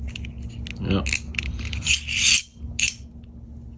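Reate Exo-M gravity knife with a titanium handle and a double-edged Elmax blade being closed: a brief metallic sliding scrape and three sharp clicks as the blade is drawn back into the handle and snaps into place.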